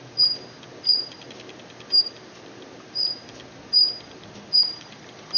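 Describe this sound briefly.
Female Daurian redstart calling.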